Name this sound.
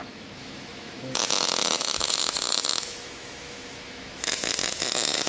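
power tool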